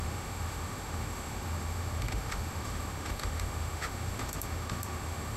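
Sparse, light clicks of a computer keyboard and mouse over a low steady hum: one click right at the start, then a scattered run of about a dozen clicks from roughly the middle to near the end.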